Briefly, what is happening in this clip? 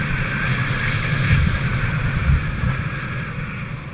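Wind buffeting a helmet-mounted camera's microphone while a BASE jumper glides under an open parachute. It is an uneven, gusty noise that sits mostly low.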